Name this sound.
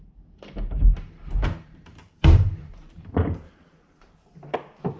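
cat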